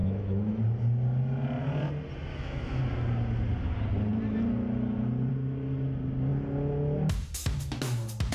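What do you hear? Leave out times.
Slalom cars' engines accelerating hard and lifting off in turn through a coned course.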